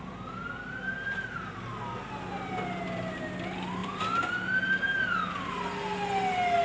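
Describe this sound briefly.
A vehicle siren wailing.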